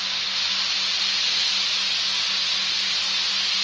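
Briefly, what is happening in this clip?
Compressed-air paint spray gun hissing steadily as a car is sprayed.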